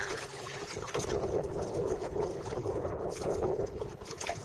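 Wind buffeting the camera's microphone in an open sailing dinghy: a steady, fairly loud rush, with a few short knocks.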